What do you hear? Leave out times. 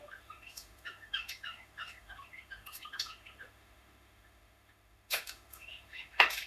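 A person eating martabak by hand, chewing quietly.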